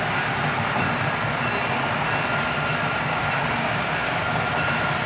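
HO scale model freight train's hopper cars rolling past on the layout track: a steady rolling rumble and clatter of the cars' wheels on the rails, with a thin, steady high whine running through it.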